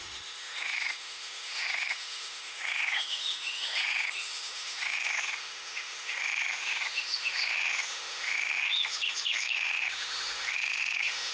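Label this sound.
frog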